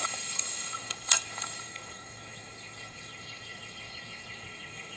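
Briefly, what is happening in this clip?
Handling noise.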